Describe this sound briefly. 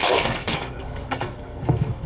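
Panini Contenders basketball card packs being opened and the cards handled: repeated bouts of wrapper crinkling and card rustling, with a few knocks on the table.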